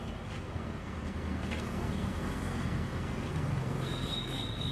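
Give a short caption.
Low engine rumble of a road vehicle, growing louder as it passes close by.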